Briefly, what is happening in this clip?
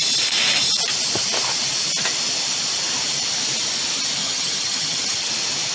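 Steady, high-pitched hiss of a rainforest insect chorus.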